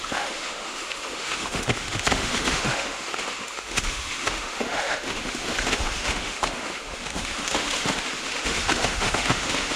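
Mountain bike ridden down a rough, rutted dirt trail: tyre noise on the dirt with a continuous clatter of frequent knocks and rattles as the bike goes over drops and ruts.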